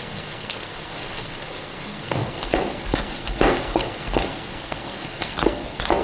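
Cleaver chopping a green pepper on a wooden cutting board: about eight sharp chops in two quick runs, starting about two seconds in. Under them, the wok of crawfish sizzles steadily.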